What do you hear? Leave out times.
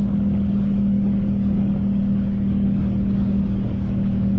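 Yamaha MT-07's parallel-twin engine running at a steady highway cruise, a constant low drone, over wind rush and wet-road hiss.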